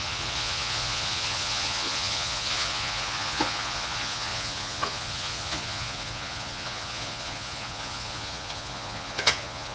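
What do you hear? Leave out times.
Bitter gourd stir-fry sizzling in a non-stick frying pan, a steady hiss, with a spatula stirring the food and a handful of sharp taps against the pan.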